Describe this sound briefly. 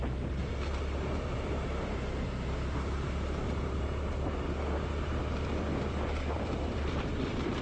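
Honda Activa scooter running steadily along a rough road, with a low engine and road rumble under wind noise on the microphone.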